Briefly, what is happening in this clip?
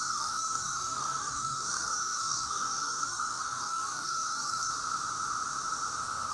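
Chorus of Brood X periodical cicadas.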